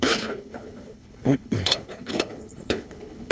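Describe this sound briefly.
Dishes and pots clattering and scraping as they are handled, in a string of sharp knocks.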